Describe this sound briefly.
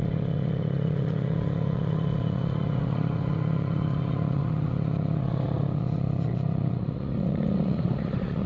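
Vespa scooter's big-bore engine, fitted with a 63 mm kit and still being run in, pulling along at a steady cruising note. The revs climb and settle back several times as the throttle is opened and eased.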